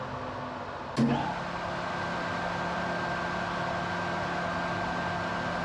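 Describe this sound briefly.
Three-phase induction motor running with a steady hum and fan whine.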